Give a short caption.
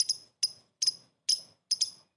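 Blue masked lovebird calling.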